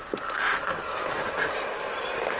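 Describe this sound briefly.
Handling sounds at a table: a steady hiss, with sharp clicks and knocks scattered through as small items such as a plastic pouch and a folding knife are picked up and set down.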